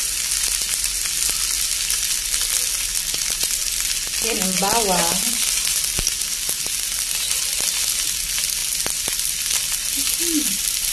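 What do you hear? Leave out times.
Sliced ginger frying in hot oil in a nonstick pan.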